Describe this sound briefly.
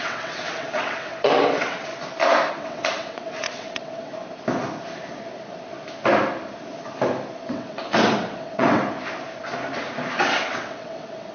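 Small nails being pulled out of an old wooden seat frame with pincers and a claw hammer: irregular short scrapes, creaks and clicks of metal tool on wood and nail.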